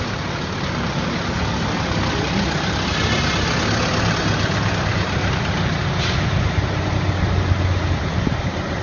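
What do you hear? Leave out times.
Diesel engine of a heavy tractor truck hauling a bridge girder on a long trailer, running at low speed with a steady low hum.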